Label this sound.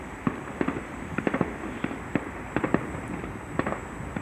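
fireworks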